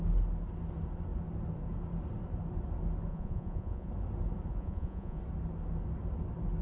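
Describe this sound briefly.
Steady road noise inside a moving car's cabin: a low engine and tyre hum on a wet road.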